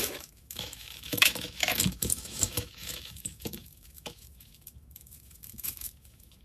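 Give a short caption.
Costume jewelry clinking and rustling as pieces are handled and set down on a pile.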